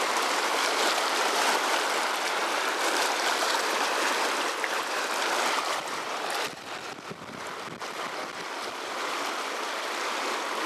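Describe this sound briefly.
Small, fast mountain river tumbling over boulders in rocky pocket water: a steady, even rush of whitewater, dipping briefly in level a few times.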